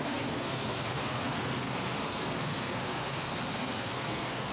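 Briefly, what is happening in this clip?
Steady distant roar of military jet aircraft overhead, with faint high bird chirps above it.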